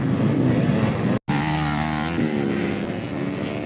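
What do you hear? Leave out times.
Several small-capacity dirt bike engines racing, revving up and down with overlapping rising and falling pitch as the bikes pass.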